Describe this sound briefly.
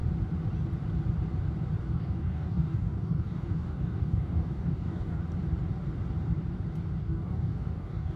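Boeing 747-400 cabin noise during the descent to land: a steady low rumble of engines and airflow heard from inside the cabin.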